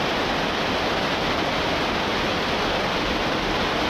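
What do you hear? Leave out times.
Small waterfall cascading over rocks into a stream: a steady, even rush of falling water with no change in level.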